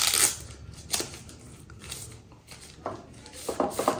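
Paper and plastic phone packaging being handled and peeled open: a loud rustle at the start, then a run of short crinkles and crackles over the last second and a half.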